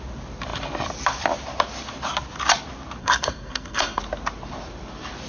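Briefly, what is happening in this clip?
Minolta F10BF compact 35mm film camera handled: a scattering of short plastic clicks and taps from its body and controls, including its sliding lens cover being closed.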